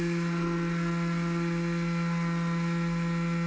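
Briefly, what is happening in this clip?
RC model plane's motor and propeller running steadily, heard from on board.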